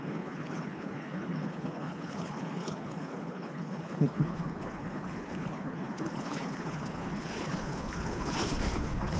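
Steady rushing of river water mixed with wind on the microphone. There is a short knock about four seconds in, and close handling rustle grows louder near the end.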